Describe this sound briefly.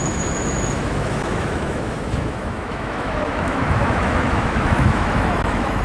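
Street traffic noise.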